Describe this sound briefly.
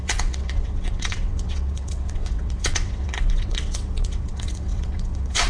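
Foil wrapper of a Panini Select basketball card pack crinkling and tearing as gloved hands pull it open: a run of sharp crackles.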